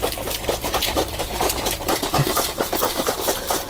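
A shaker cup of G Fuel powder and water being shaken hard, giving faint, quick sloshing and rattling.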